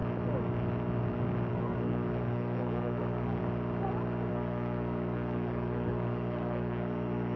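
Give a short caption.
A steady, unchanging machine hum made of many pitched tones.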